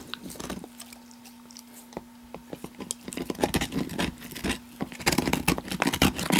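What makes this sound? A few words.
dog chewing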